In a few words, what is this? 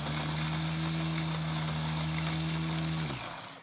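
food processor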